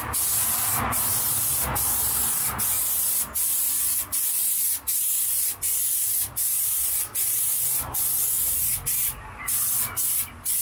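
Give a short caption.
Aerosol can of spray adhesive hissing in many short bursts, one after another with brief breaks, as the adhesive is sprayed on ready for carpet lining.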